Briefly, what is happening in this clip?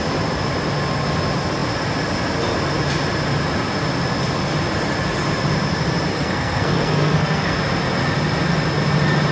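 Chocolate bar conveyor line machinery running.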